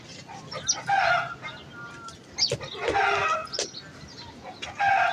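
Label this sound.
rooster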